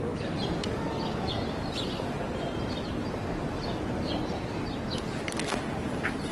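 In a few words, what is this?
outdoor ambience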